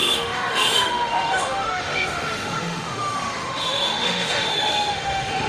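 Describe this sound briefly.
Several vehicle sirens sounding at once, overlapping wails that sweep up quickly and fall away slowly.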